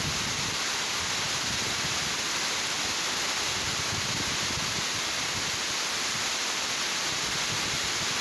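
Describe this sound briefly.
Steady rain falling on rooftops and streets, a dense, even hiss.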